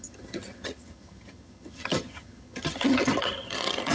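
Soft handling noises: a few short clicks and rustles of wires being moved by hand, starting about two seconds in, the loudest just after three seconds, after a quiet start.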